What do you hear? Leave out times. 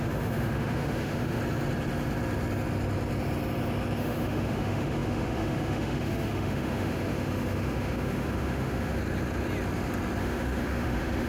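A large vehicle's engine idling: a steady low hum with a few held tones, over general street traffic noise.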